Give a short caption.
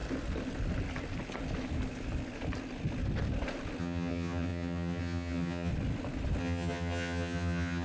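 Mountain bike riding fast down a dirt trail.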